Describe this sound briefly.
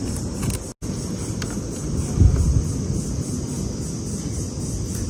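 Steady high-pitched buzz of insects, over a low rumble of handling noise.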